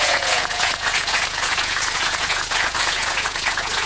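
A small audience clapping, with a brief voice calling out near the start.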